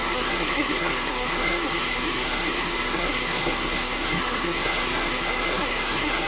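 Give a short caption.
2007 Honda Accord's 2.4-litre four-cylinder engine idling with the AC on and the electric radiator fans running as they are supposed to, a steady hum with a faint constant high whine.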